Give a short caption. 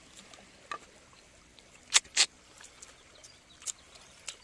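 Scattered sharp clicks and smacks of two people eating fish by hand off plates, a few at a time with pauses between.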